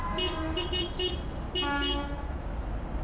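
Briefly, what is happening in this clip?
A horn sounding in blasts.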